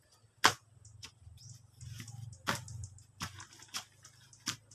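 Footsteps through dry undergrowth: several short sharp snaps of twigs and brush breaking underfoot, the loudest about half a second in.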